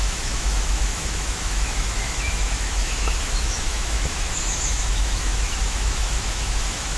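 Steady hiss of light rain with a low rumble underneath, and a few faint bird chirps about two seconds in.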